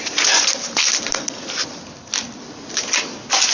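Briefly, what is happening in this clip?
Irregular crackling and scraping with sharp clicks: a plastic drink bottle and a steel food bowl being nosed and pushed about on concrete paving.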